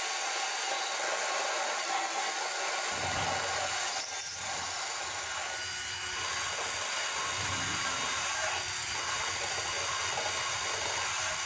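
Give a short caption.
Cordless drill spinning a mounted grinding stone against a cast valve cover, grinding away metal to trim it for clearance.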